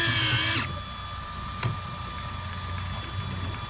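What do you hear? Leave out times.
Electric deep-drop fishing reel motor whining as it winds line up with a fish on, its pitch wavering under the load.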